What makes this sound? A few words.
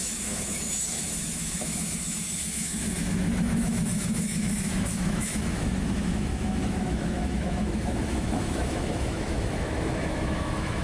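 freight train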